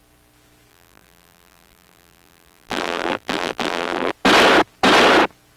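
Five loud gunshots in quick succession about halfway through, after a few seconds of faint hum on the soundtrack.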